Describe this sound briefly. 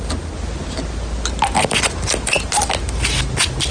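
Scattered faint clicks and taps of a small glass bottle of head cement and its brush cap being handled.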